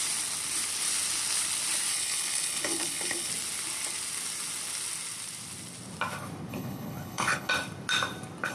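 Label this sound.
frying vegetables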